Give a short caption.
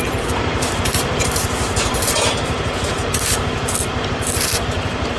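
Arc welding with a stick electrode on galvanized square steel tube: the arc's irregular crackle over a steady electrical hum.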